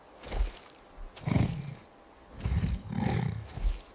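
Deep animal calls, repeated several times, each lasting under a second.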